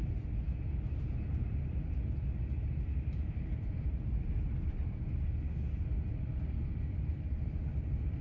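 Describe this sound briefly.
Cabin noise inside a moving Lumo Class 803 electric train: a steady low rumble of the wheels and running gear on the track.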